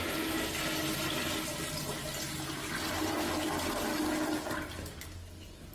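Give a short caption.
An American Standard Madera toilet flushed by a flushometer valve.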